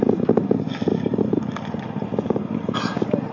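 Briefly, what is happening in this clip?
Distant ULA Atlas V rocket's engines heard from miles away.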